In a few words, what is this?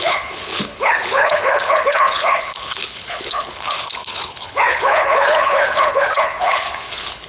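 dog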